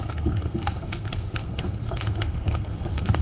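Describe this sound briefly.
Wood fire crackling in the firebox of a brick wood-burning cookstove, sawn wooden boards burning. Irregular sharp pops and snaps come thick and fast over a steady low rumble.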